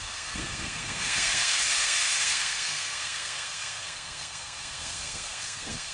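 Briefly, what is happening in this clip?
Steam tank locomotive hissing steam from its open cylinder drain cocks.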